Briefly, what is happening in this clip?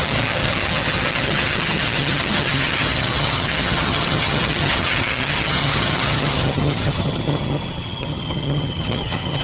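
Wind buffeting the microphone of a moving motorcycle, with the engine's steady low hum underneath, its pitch drifting a little as the speed changes.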